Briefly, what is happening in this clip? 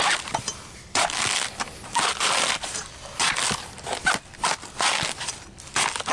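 A heavy knife chopping and shaving the husk off a coconut held in the hand: many sharp chops in quick runs.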